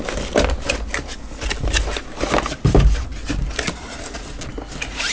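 A cardboard product box being opened by hand: flaps and card handled with rustling and clicking, a single thump about three seconds in, and a brief hissing rustle of packaging near the end.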